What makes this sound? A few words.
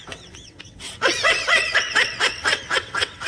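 laughter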